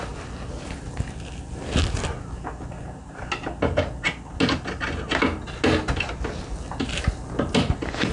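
Irregular small clicks and taps of a screwdriver working inside a desktop PC case, prodding at the RAM slot latches, with a few louder knocks about two seconds in, around six seconds in and near the end.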